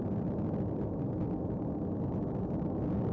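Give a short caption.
Steady engine and road noise inside a patrol car driving at highway speed.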